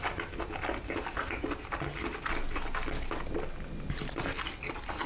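Person chewing crispy fries: a run of small crunches and crackles as they are bitten and chewed.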